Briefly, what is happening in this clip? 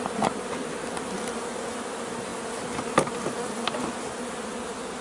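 Honey bee colony in an opened hive, buzzing steadily over the frame top bars. A few sharp clicks stand out.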